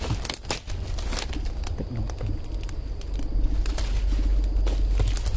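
Dry leaves, vines and twigs crackling and rustling as they are pushed aside and snapped, in a string of short sharp crackles.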